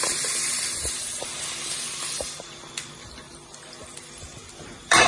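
Sliced mushrooms sizzling faintly in a frying pan under a wooden spoon, the sizzle dying away about halfway through as they are taken off. Near the end comes one sharp knock.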